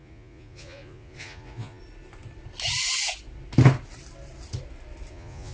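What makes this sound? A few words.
cordless screwdriver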